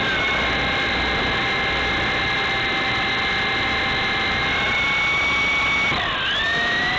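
Electric motors and rotors of a Blade CX2 coaxial RC helicopter, heard close from a camera mounted on it: a steady whine that drops in pitch about six seconds in, then climbs back as the throttle changes.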